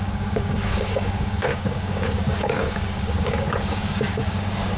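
Scattered light clicks and knocks from hands-on work on a Suzuki Carry's dashboard and cab floor, over a steady low hum.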